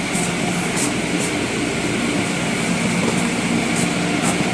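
Steady hum and hiss of automatic car wash machinery, with several short, faint high hisses along the way.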